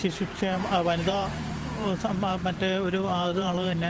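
A man talking steadily into a close microphone, with a low rumble of road traffic behind his voice.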